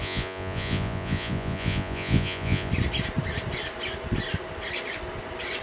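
Birds giving short, harsh chirps over and over, about three a second and sometimes faster.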